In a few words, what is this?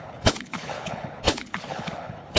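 rifle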